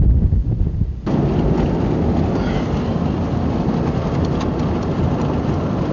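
Gusty wind buffeting the microphone, which cuts off about a second in. A steady rush of wind and road noise from a moving vehicle follows.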